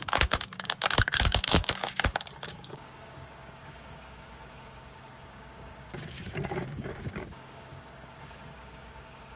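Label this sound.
crushed plastic toy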